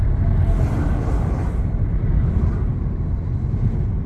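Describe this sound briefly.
Car cabin road noise while driving at highway speed: a steady low rumble of tyres and engine.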